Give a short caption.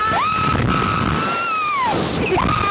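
Two riders screaming as a Slingshot reverse-bungee ride launches and bounces them.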